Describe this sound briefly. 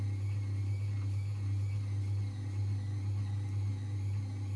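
Motor-driven meat grinder running steadily as it grinds chocolate wafers: a constant low hum with a thin high whine above it.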